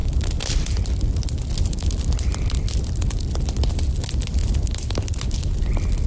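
Irregular crackling clicks over a steady low hum.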